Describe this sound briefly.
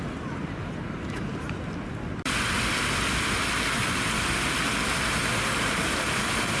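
Outdoor city ambience with traffic noise, a steady wash of sound that changes abruptly several times.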